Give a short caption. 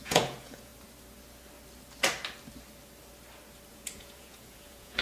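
About five short, sharp knocks and clacks of hard objects set down and handled on a wooden table, the last two close together.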